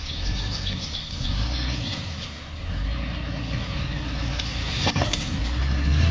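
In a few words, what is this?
car engine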